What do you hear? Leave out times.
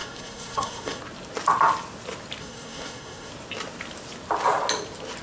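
Wooden chopsticks tossing salad in a ceramic bowl: scattered light clicks and taps against the bowl.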